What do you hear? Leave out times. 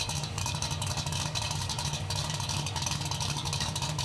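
Fox-body Mustang drag car's engine running with a choppy, uneven note at the starting line.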